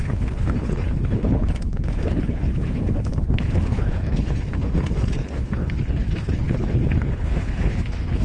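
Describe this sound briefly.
Wind buffeting the camera microphone on a mountain bike riding fast downhill, mixed with the rattle and crunch of the tyres and bike over a stony gravel trail.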